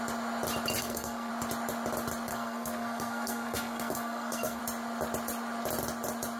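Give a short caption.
A popcorn machine running with a steady hum while kernels pop in a quick, irregular stream of sharp cracks.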